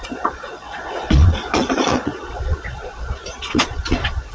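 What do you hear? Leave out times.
Scattered knocks and clicks of a hooked fish and tackle being handled aboard a small boat while the fish is unhooked by hand.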